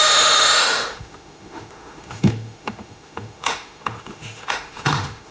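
Ozito electric screwdriver running steadily as it backs a screw out of a Qiyi clock puzzle, then winding down and stopping about a second in. A string of light clicks and knocks follows as the plastic clock puzzle is handled, and the screwdriver starts again at the very end.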